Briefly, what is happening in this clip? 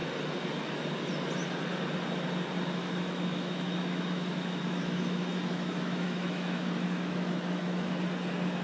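A steady mechanical hum held at one unchanging low pitch, under an even background hiss.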